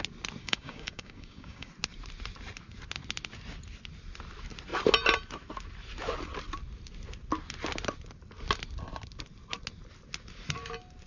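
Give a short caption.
Wood campfire crackling with many sharp snaps, mixed with clinks and rustles of a metal cooking pot and fresh vegetables being handled.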